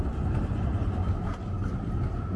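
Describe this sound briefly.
A motor vehicle passing close on a city street.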